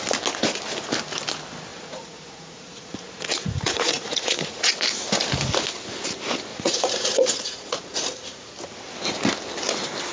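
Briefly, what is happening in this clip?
A thin clear plastic cup lid being fitted and pressed down around a stem onto a plastic cup: irregular sharp plastic clicks and crackles.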